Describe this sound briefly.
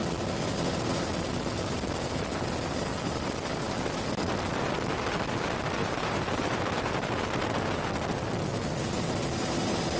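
Bell 206 JetRanger helicopter's turbine engine and rotor running steadily, heard from inside the cabin with the doors off.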